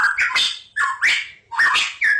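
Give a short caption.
Cucak emas Papua songbird singing.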